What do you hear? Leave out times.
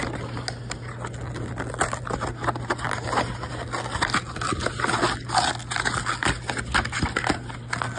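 A Hot Wheels blister pack being opened by hand: plastic crinkling, cardboard tearing and many irregular clicks and snaps.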